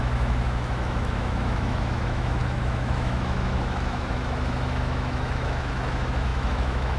Lithuania, Vilnius, at the river
river and workers on the others side of the river